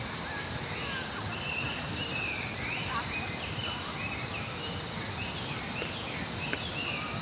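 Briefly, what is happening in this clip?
Outdoor field ambience: a steady, high-pitched insect chorus, with scattered short chirps and calls from other animals over it.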